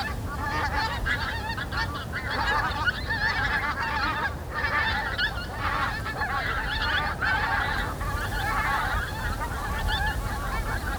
Soundscapes > Nature
Pink Footed Geese over head
Pink footed geese at dusk roosting at Aberlady Bay. End of Storm Amy. Line Audio CM4s, ORTF.
beach, birds, field-recording, geese, nature, wind